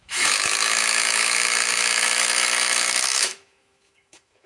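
SKIL PWR CORE 20 cordless impact driver hammering a long timber-lock screw into a wooden beam: a loud, steady, rapid rattle for about three seconds that cuts off suddenly as the screw seats.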